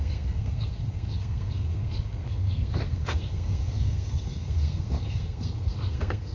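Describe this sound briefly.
Birds chirping over and over in the background over a steady low rumble. A few sharp knocks come from a folding table and beekeeping gear being handled and set down.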